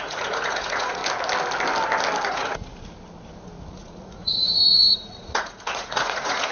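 Stadium crowd noise, then a quieter stretch broken about four and a half seconds in by one long blast of a referee's whistle, under a second long. The crowd noise rises again near the end.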